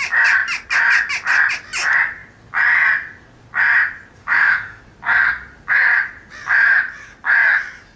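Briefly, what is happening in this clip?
A flock of crows cawing continuously in quick, overlapping runs of harsh caws, the clamour of corvids gathering to feed.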